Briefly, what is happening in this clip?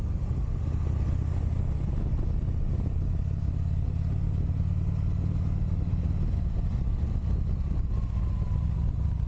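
Motorcycle engine running steadily under way, a deep continuous drone mixed with road and wind noise.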